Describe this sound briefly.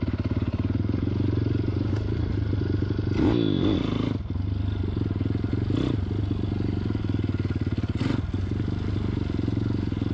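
Welsh Pit Bike 160's single-cylinder four-stroke engine, breathing through a bigger 28mm carburettor, running hard under a rider and revving up and down.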